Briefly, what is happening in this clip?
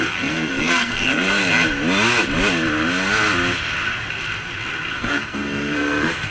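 Dirt bike engine revving up and down over and over as the rider rolls the throttle on and off and shifts.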